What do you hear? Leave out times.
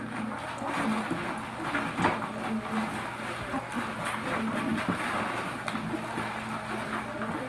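Siberian husky puppies and their mother making soft, low whimpering and cooing sounds while the puppies nurse, with small scuffs and clicks of movement in the bedding.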